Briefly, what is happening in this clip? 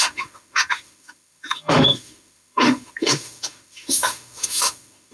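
Books being handled: a run of short rustles and knocks.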